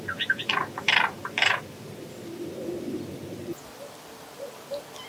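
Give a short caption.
Wild birds calling: short call notes, often in pairs and small clusters, some bending downward, over a faint steady hum.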